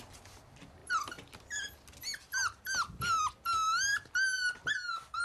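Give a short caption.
Young puppies whining and yipping in many short, high-pitched, wavering calls, often overlapping.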